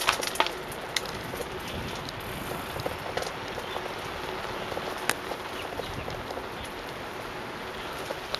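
Bicycle rolling fast along a paved path: a steady hiss of tyre and riding noise, with scattered sharp clicks and rattles from the bike over the bumps.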